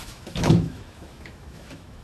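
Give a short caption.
Cordless phone keypad beeping as a number is dialled.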